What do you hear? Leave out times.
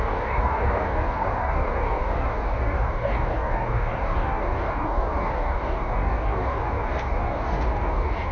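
Outdoor ambience.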